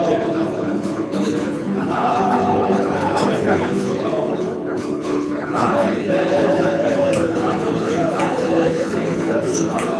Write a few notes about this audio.
Every wednesday evening Bratislava‘s Tramps are gathering in some of the few remaining long standing pubs to celebrate their tradition, drinking and singing together.